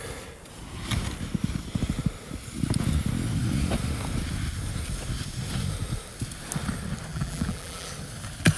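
Snow pusher scoop shoved through deep snow, scraping and crunching in uneven pulses, with a couple of sharp clicks near the end.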